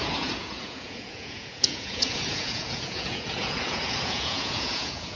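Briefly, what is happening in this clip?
City road traffic: a steady wash of noise that swells and eases.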